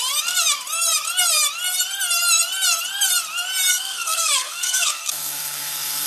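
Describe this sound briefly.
Electric hand planer cutting across a wooden tabletop, its motor whine wavering up and down in pitch as it bites.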